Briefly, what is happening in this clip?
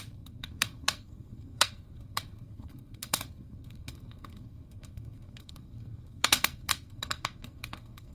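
Wood fire in a fireplace crackling: irregular sharp pops and snaps, some in quick clusters, over a steady low rumble of the flames.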